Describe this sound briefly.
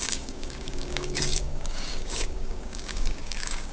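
Hands squeezing and kneading a wet gluten-free multigrain sourdough dough in a glass bowl.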